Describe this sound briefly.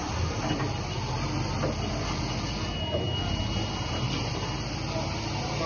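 Heavy diesel engine running steadily, a low rumble.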